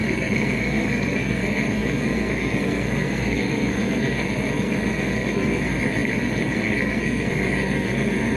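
Steady, even hum and whir of a small electric motor, with a constant higher whine, such as a motorized display turntable slowly rotating.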